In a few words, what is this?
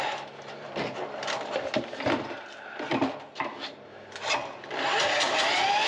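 motor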